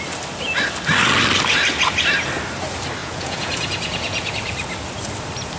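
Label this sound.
horse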